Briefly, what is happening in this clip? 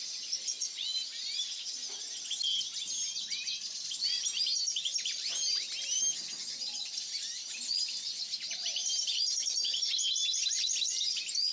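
Many small aviary finches, European goldfinches among them, chirping and twittering in a continuous dense chorus.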